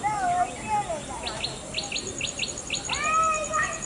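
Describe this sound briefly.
Birds calling.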